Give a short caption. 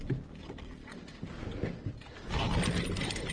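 Paramotor engine on an air boat running steadily behind its propeller, just caught after being primed with fuel down the carburettor.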